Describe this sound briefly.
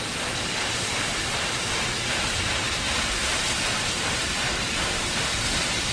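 SY-class 2-8-2 steam locomotive working hard with a train of wagons: steady heavy exhaust together with the noise of the train rolling.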